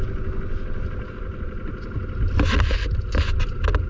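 A small boat's outboard motor running steadily at low speed. Loud bursts of noise come about two and a half seconds in and again near the end, as a round crab trap is thrown and handled on the bow.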